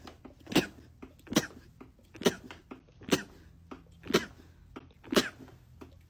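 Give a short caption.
Women sneezing in fits: several loud sneezes with breaths in between.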